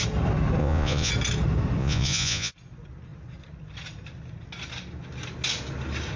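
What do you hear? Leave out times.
Flat steel strips, blanks for cultivator blades, clinking and clattering against one another as they are handled and stacked by hand.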